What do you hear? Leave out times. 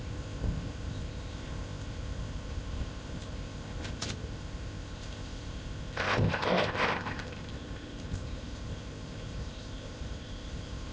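Steady low hum of kitchen machinery.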